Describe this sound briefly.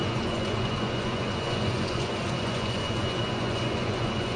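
Smoked tofu slices sizzling steadily in hot oil in a frying pan, with a few faint spatula taps as they are turned. A thin steady high tone runs underneath.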